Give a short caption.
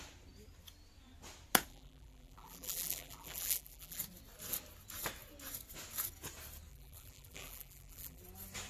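Snakehead fish being handled and cleaned on a boti blade with ash.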